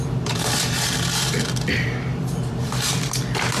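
A spoon scooping hemp hearts into a small bowl: scattered light clicks and scrapes, more of them near the end, over a steady low hum.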